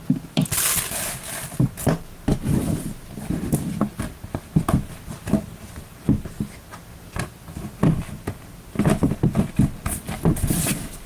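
Cardboard packaging handled on a tabletop: plastic wrapping rustles about half a second in, then a rigid box is shut and moved about with scattered light knocks and taps, which come thickest near the end.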